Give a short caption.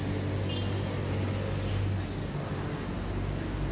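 Low, continuous motor-vehicle engine rumble with a shifting pitch, like traffic running close by.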